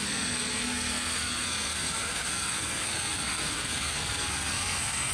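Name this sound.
angle grinder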